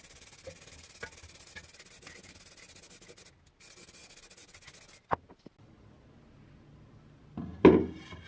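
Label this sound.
spray can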